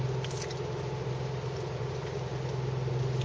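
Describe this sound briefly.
Car engine idling, a low steady hum heard from inside the cabin, with a few faint clicks.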